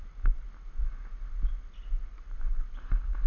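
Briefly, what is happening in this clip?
Wind buffeting the GoPro's microphone in a steady low rumble, with sharp pops of a tennis ball struck by rackets and bouncing on the hard court.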